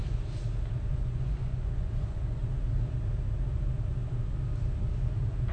Soundscapes > Indoors
A moment of silence for someone.
A moment of silence for a deceased relative. About 40 people in the room. 2025 09 16 at a crematorium in Dijon.